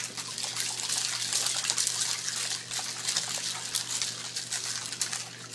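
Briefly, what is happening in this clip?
Melting ice and salt water sloshing and rattling inside a hand-shaken Ice Cream Magic ice cream maker as it is shaken nonstop.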